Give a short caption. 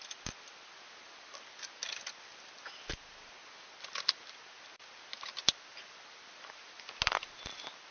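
Small metal hand tools (screwdrivers, an Allen key) being picked up and gathered off a wooden workbench: a string of sharp separate clicks and clinks with light rustling between them.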